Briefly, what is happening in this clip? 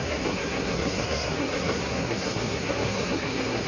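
CNC machining centre milling and drilling a forged steel truck front axle I-beam under flood coolant: continuous metal-cutting noise with faint high ringing tones and coolant spraying.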